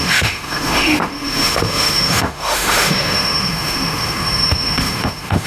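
Floured hands patting and pressing a filled pie dough flat on a table: a series of soft slaps and sharp taps, the loudest about two and a half seconds in. A faint steady high-pitched whine runs underneath.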